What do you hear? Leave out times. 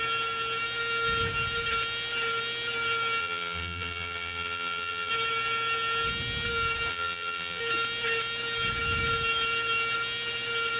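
Steady electrical hum from bench equipment, holding two pitches.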